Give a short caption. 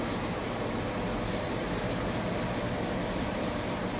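Steady background hiss with a faint low hum: room tone with no distinct event.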